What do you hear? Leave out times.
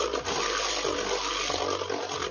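Beyblade spinning tops whirring and scraping against each other and the walls of a plastic stadium.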